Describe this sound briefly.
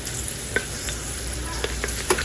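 Duros wheat pellets frying in 350°F oil: a low sizzle with sharp crackling pops that grow louder and more frequent as the pellets puff up.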